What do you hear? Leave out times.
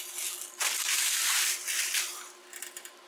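Plastic bubble wrap crinkling and rustling as it is pulled off a heavy computer.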